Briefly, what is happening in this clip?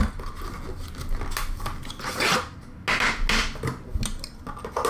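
Wrapping being torn and crinkled as a sealed box of Upper Deck The Cup hockey cards is opened, mixed with frequent sharp clicks and taps from handling the box and its contents.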